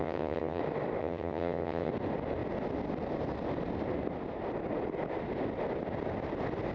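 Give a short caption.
Wind rushing over a helmet camera's microphone as a skier runs downhill, mixed with skis running over snow.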